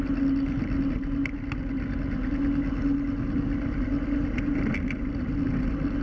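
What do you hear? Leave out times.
Electric scooter riding on asphalt: a steady motor whine that drifts slightly up and down in pitch with speed, over a dense tyre rumble, with scattered sharp knocks from the ride.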